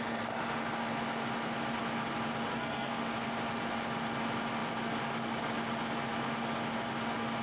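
Cooler Master Hyper 212 Plus CPU cooler fan running steadily inside a desktop PC, heard close up through the case's mesh panel: an even white noise with a steady low hum beneath. A small click about half a second in.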